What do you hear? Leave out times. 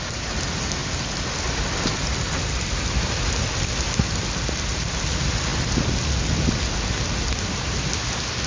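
Heavy rain pouring onto pavement and a flooded street: a steady, dense hiss with a low rumble underneath.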